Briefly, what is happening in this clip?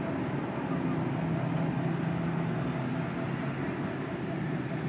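Steady street traffic rumble.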